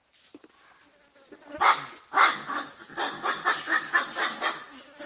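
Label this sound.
monkey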